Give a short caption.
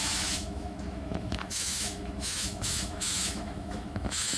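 Air spray gun hissing as it lays chrome paint onto a metal header panel.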